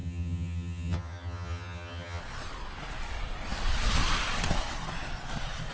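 Inline speed skates rolling fast on a concrete track as the skater sweeps past close by: the hiss of the wheels swells about three and a half seconds in, then fades. A low rumble runs underneath, with a single click just over half a second in.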